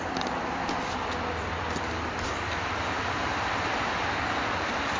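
Steady rushing background noise with a low hum underneath, rising slightly in level.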